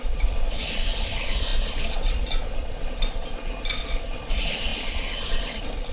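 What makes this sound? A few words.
grinding wheel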